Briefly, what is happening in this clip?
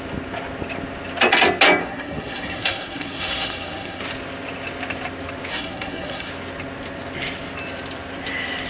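Steel roller chain, a broken No. 60 chain with a busted pin, clanking and rattling as it is pulled off a combine's drive by hand.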